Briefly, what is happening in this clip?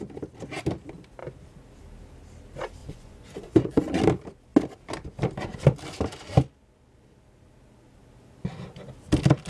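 Plastic packaging crinkling and rustling as a hand rummages through cosmetics bottles and tubes in a cardboard box, with short knocks of the plastic bottles against each other and the box.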